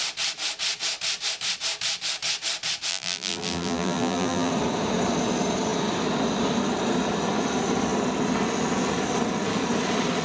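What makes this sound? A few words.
sanding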